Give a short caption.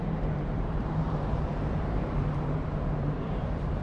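Steady city street traffic: a constant low engine hum with tyre and road noise from passing vehicles.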